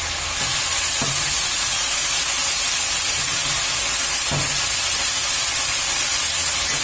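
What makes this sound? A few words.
frying food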